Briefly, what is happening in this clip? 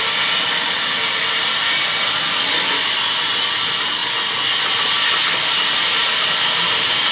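Sawmill band saw running and cutting rain tree wood into slices.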